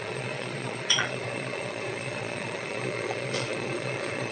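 Whole spices (bay leaf, cardamom, cinnamon) sizzling in hot ghee in a metal kadai, a steady hiss, with one sharp metallic clink about a second in.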